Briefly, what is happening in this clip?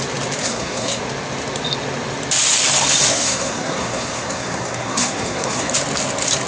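Kittens scuffling and playing on a bed: plastic bags crinkle and rustle in bursts, and a small bell on one kitten's collar jingles with quick clicking runs as they wrestle.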